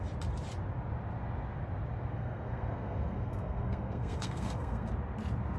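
Steady low outdoor background rumble, with a few faint soft ticks.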